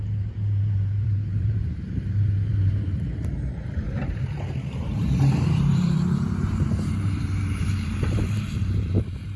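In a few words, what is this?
truck engine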